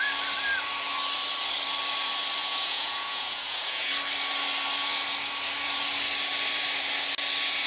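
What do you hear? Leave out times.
Handheld hair dryer blowing steadily, a rush of air with a constant motor whine, swelling slightly as it is moved around the head.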